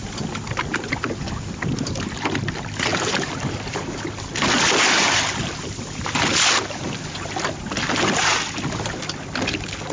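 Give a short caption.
Wind buffeting the microphone and choppy water splashing against a small boat's hull.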